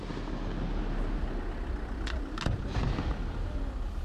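Aerial firework shells exploding: a faint pop a little over two seconds in, then one sharp, loud bang with a short rumbling tail after it, over a steady low background noise.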